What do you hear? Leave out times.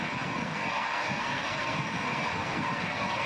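Boeing 747-400 jet engines running steadily as the four-engined airliner taxis onto the runway: an even, continuous jet noise with no rise in power.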